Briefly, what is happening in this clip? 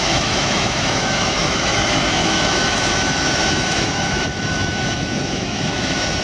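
Twin Otter's two PT6A turboprop engines and propellers running in a steady drone as the floatplane taxis on the water.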